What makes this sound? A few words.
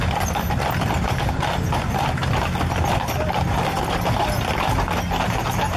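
horse hooves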